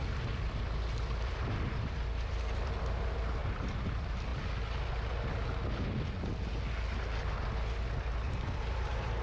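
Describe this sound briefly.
1944 Fordson Model N's 4.4-litre four-cylinder petrol/TVO engine running steadily under load as the tractor pulls a two-furrow trailed plough, with a deep steady rumble.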